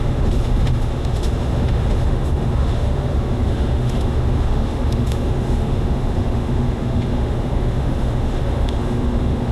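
Engine and road noise of a Volvo B9TL double-decker bus cruising, heard from inside the upper deck: a steady low drone with a faint continuous hum above it and scattered light rattles and clicks.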